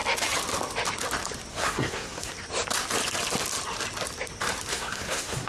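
A small Jack Russell-type terrier scampering around a person's feet on crushed gravel: irregular crunching of gravel under paws and shoes.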